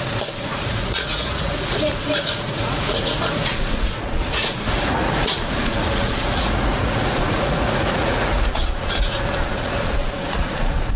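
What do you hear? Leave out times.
Food stir-frying in a wok: steady sizzling with repeated clanks and scrapes of a metal spatula against the pan.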